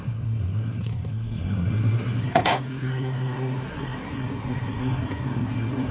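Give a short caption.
A steady low mechanical hum with overtones runs throughout.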